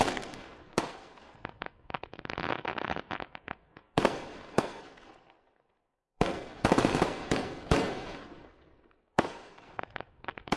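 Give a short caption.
Fireworks going off in rapid volleys: many sharp bangs of bursting shells run together into dense crackling.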